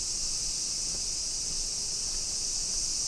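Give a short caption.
Cicadas singing: a steady, unbroken high-pitched buzz over faint street background noise.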